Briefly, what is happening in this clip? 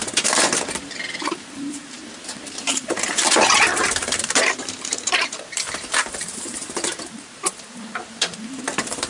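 A busy jumble of quick clicks, taps and scratchy rattles from people working inside an empty steel container.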